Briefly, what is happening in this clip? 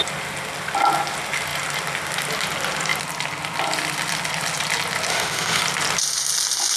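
Chopped garlic, green chillies and curry leaves sizzling in hot oil in a nonstick pan, stirred with a wooden spatula that clicks against the pan.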